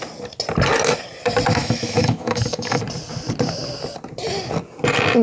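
Plastic Lego pieces clicking and clattering as they are handled and pressed together, a run of irregular sharp small clicks.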